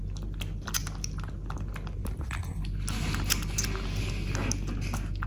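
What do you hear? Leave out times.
Kitten eating from a plastic bowl: a fast, continuous run of small chewing and mouth clicks.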